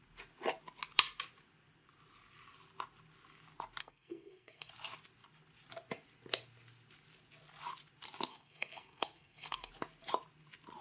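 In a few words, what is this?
slime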